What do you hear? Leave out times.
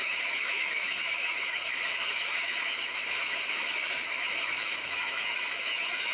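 Heavy rain pouring steadily, a dense even hiss.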